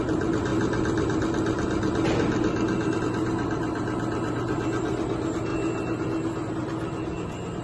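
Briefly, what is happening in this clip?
Lab-scale twin-screw food extruder running: a steady machine hum from its electric drive motors.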